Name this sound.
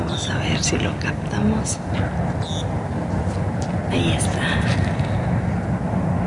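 bird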